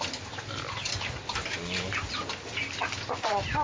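Chickens clucking in short calls, coming louder and closer together near the end.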